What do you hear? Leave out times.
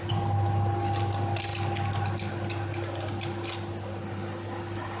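Scattered light clicks and soft taps as ladyfinger sponge biscuits are set and pressed into a metal springform pan lined with baking paper, coming in two clusters. A steady low hum runs underneath.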